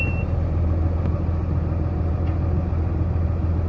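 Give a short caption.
Ruston-Bucyrus 30-RB dragline running steadily, its engine note low and even throughout.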